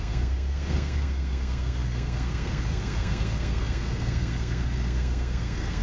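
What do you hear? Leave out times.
Vehicle engine running, heard from inside the cabin.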